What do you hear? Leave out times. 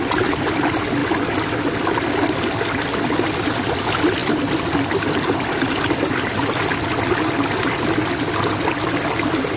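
Steady water trickling and splashing around a kayak as it is paddled, with water running off the paddle blades.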